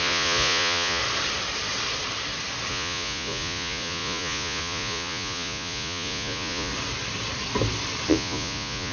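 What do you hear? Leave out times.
Water sizzling and hissing in hot oil over golden-browned onions in a pot, stirred with a wooden spoon; the water was added to keep the onions from burning.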